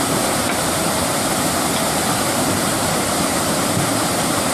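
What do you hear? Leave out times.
Steady rush of flowing water, an even hiss with no distinct events.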